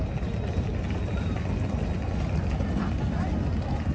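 Busy pedestrian street ambience: indistinct voices of passers-by over a steady low rumble.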